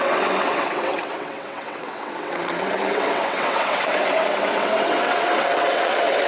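Lada Niva's four-cylinder engine running under load as the 4x4 drives over loose gravel, its tyres crunching on the stones. The sound fades for a moment about one and a half seconds in, then the engine pitch climbs and holds as it accelerates.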